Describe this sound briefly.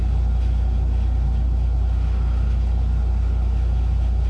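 A steady deep hum or rumble with no change in level.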